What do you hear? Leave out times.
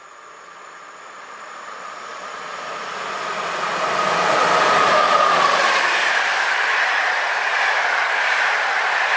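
PKP class EP09 electric locomotive hauling an intercity passenger train, approaching and running through at speed.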